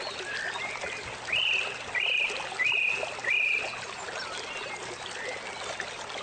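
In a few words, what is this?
tap water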